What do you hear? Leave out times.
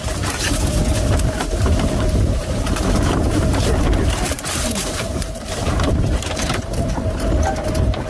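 Golf cart driving over a rough wooded trail: continuous rumbling and irregular jolts and rattles of the cart over roots and pine needles, with a faint steady whine from the drive that wavers slightly.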